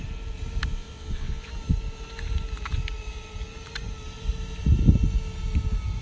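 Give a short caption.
Small camera drone's propellers humming at a steady, slightly wavering pitch.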